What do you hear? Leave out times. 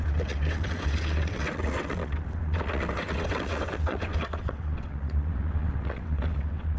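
Large wooden cable spools being tipped, rolled and set down on gravel: gravel crunching under the wooden rims, with knocks and scrapes of wood.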